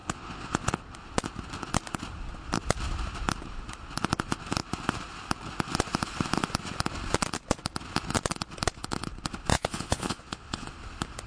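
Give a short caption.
Ground firework fountain burning.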